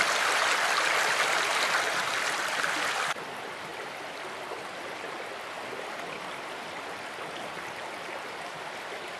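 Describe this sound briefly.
Running water of a canyon stream flowing through its rock pools, a steady rush of water.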